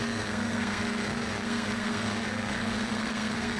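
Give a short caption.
DJI F450 quadcopter's four brushless motors and propellers, heard from the camera mounted on the frame, giving a steady buzzing drone.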